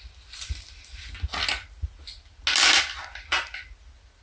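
Hands working thread and plastic string, then taking up small metal scissors: soft rustling and light handling clicks, with one short, louder rustle a little under three seconds in.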